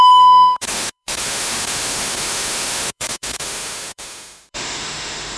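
Television test-card beep, a loud steady high tone lasting about a second, followed by the hiss of TV static that cuts out briefly several times.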